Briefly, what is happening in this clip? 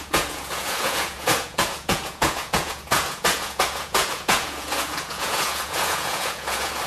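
Crackers being crushed by hand inside a plastic bag.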